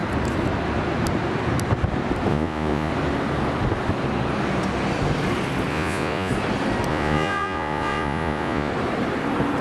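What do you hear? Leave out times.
Steady road and traffic noise heard from an open golf cart moving through city streets.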